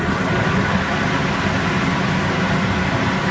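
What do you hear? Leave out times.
Giardina UV tunnel machinery starting up in automatic cycle.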